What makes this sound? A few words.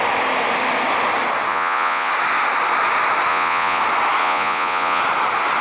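jet engine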